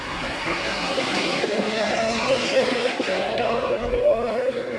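Several radio-controlled racing cars running on the track, their motors whining up and down in pitch as they speed up and slow down. From about two seconds in, one whine stands out, dipping and then holding steady.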